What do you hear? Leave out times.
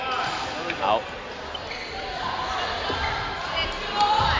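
Busy gymnasium during badminton play: sneakers squeaking on the hardwood court, scattered sharp taps and thuds of play and footfalls, and background voices, all echoing in the large hall.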